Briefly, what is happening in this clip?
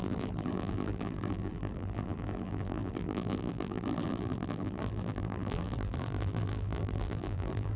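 Aerial fireworks display: many shells bursting and crackling in quick, overlapping succession, with no break, over a deep rumble.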